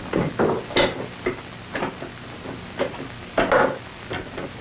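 Irregular clicks and knocks of a hand-worked rifling rod and cutter moving in the iron barrel and its wooden guide as it is backed up, the loudest knock a little before four seconds in. The cutter is set deeper by a paper shim, which makes it hard to pull through.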